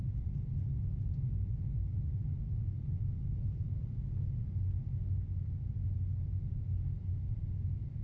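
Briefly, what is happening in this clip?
Steady low rumble inside the cabin of a Boeing 777 airliner in flight on descent: the continuous engine and airflow noise heard from a window seat.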